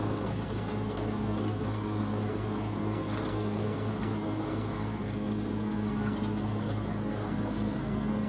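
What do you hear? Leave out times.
Riding lawn mower engine running steadily at a constant pitch while the mower picks up dry leaves.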